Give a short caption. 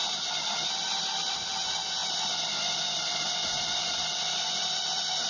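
Electric drill running steadily as a step bit cuts a hole through plexiglass.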